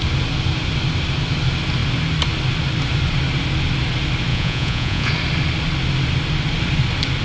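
Steady low background hum of room tone, with a few faint clicks.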